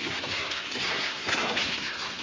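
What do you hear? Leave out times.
Battle soundtrack of rapid, continuous machine-gun and rifle fire.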